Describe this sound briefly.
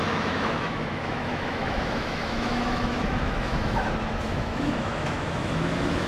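Semi trucks' diesel engines and tyres passing close by on the road, one big rig after another.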